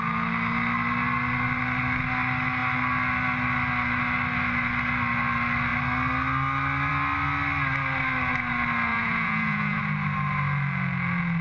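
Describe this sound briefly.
Sport motorcycle engine running hard, its pitch rising and falling with throttle and gear changes, over a steady rush of wind noise.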